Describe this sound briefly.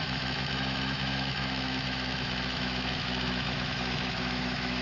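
Freshly overhauled 1972 Universal Atomic 4 four-cylinder gasoline inboard engine running steadily at idle.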